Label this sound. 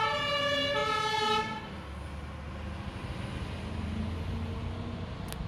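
fire engine siren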